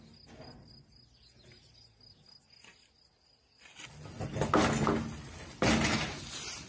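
Insects trilling steadily on one high note. From about four seconds in, a loud rushing noise drowns them out for about three seconds.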